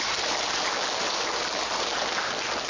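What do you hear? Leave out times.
Audience applauding.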